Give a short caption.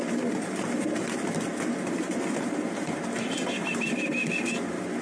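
Racing pigeons cooing in a low, warbling run.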